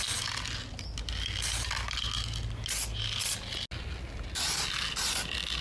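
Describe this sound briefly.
Aerosol spray can hissing in many short bursts as paint is sprayed on.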